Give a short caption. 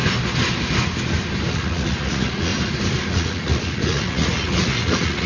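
Freight train of covered hopper cars rolling steadily past, steel wheels clicking over the rail joints.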